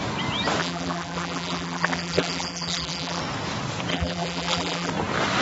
drava, riverbed, dvorjane - walk on sand, power line